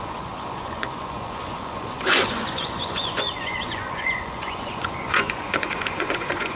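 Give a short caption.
Birds singing over still water.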